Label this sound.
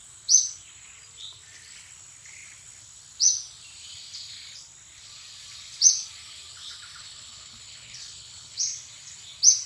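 bird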